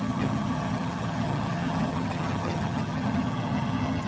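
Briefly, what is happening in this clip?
Hitachi crawler excavator's diesel engine running at a steady, even pitch as the machine works its boom and bucket.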